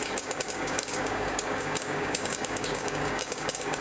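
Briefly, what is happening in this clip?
Cumin seeds crackling and popping in hot oil in a pressure cooker: many quick sharp pops over a steady sizzle, the seeds spluttering as they temper.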